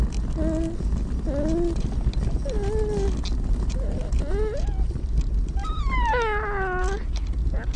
Chichester, West Sussex, UK - Barnaby's tiny 16 week old sounds
This is one of my nephews, Barnaby. He is about 16 weeks old and is starting to make all sorts of sounds. I love these little growls and utterances, a bit grizzly and then happy again... I love listening as he gets to grips with having a voice and exploring his ability to make noises with it. Sometimes he startles himself with his own sounds so I don't know how well he understands that he himself is making these noises! In this recording I am walking with Mel - Barnaby's mother and my sister-in-law - and we are chatting about his sounds. The recorder is in the pram and Barnaby is chatting into it. You can hear the rumble of the pram, the distant traffic, and us chatting about when my train home will be there. We pass into a tunnel at some point which makes Barnaby's sounds especially sonorous.
5 February 2015, 15:35